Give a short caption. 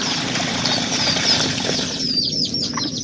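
Small birds chirping rapidly and without a break in high, falling notes.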